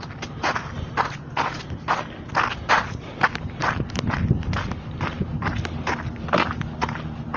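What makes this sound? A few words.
footsteps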